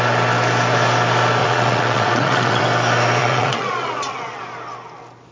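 Precision Matthews PM-1440GT metal lathe's spindle running steadily after drilling through a brass case. About three and a half seconds in it is switched off, and its whine falls in pitch as the spindle coasts to a stop over about a second and a half.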